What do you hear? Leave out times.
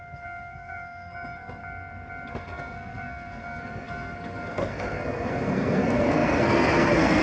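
Japanese level-crossing alarm dinging steadily as a WKT-500 diesel railcar approaches.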